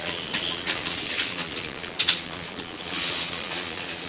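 Automatic rotary soldering machine running: a steady mechanical hiss and whir with scattered small clicks, and a sharper click about two seconds in.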